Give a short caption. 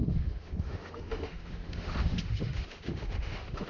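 Hands splashing and swishing in shallow river water beside a kayak as muddy hands are rinsed, in irregular bursts, with wind buffeting the microphone.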